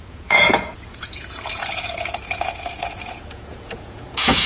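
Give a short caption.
Espresso-making sounds.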